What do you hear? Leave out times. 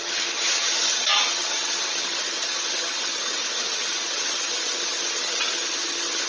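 Potato (glass) noodles sizzling in a wok as they are stir-fried, with a steady frying hiss and a metal spatula scraping and clinking against the wok.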